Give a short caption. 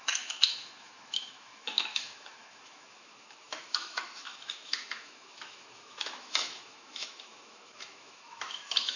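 Large plastic building blocks and toy gear parts clicking and snapping as they are pressed together and handled.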